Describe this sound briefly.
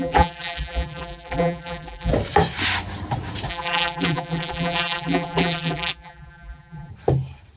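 A rolling pin works noodle dough on a wooden board with irregular rubbing and knocks.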